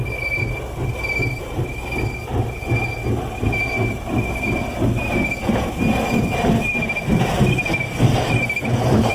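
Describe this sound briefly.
Steam locomotive working slowly.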